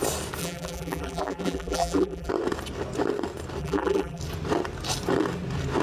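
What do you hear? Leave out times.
Frost-coated ice being bitten and chewed, a dense run of crisp crunching crackles.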